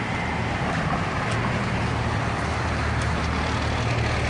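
Road traffic on a multi-lane road: cars passing with a steady engine and tyre noise, and a deeper engine rumble that comes up about one and a half seconds in.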